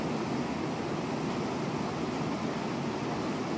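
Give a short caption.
Whitewater rapids of a fast river rushing over boulders: a steady, unbroken rush of water, fuller in the low-middle range.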